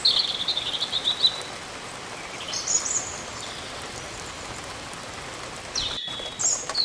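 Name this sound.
birds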